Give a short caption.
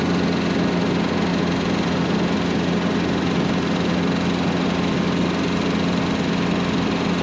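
John Deere diesel tractor engine running steadily, a loud even drone, as the loader tractor works a round bale into the tub grinder.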